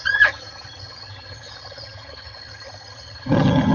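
A short, loud call that falls in pitch, just after the start, over a steady outdoor hiss with a thin high whine. About three and a half seconds in, a loud, deep animal roar begins.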